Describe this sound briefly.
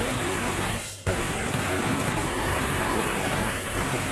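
Stovetop aluminium pressure cooker whistling: steam escaping from its weight valve in a loud, steady hiss, the sign that it is at full pressure.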